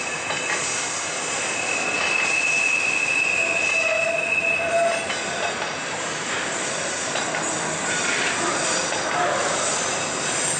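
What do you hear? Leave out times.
Container wagons of a double-stacked freight train rolling past, their steel wheels running on the rails with high, drawn-out squeals.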